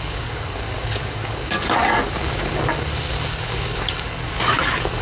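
Cornflour-coated potato fries deep-frying in very hot oil in a karahi, a steady sizzle, with a metal skimmer scraping and clinking against the pan as the fries are stirred, loudest about two seconds in and again near the end.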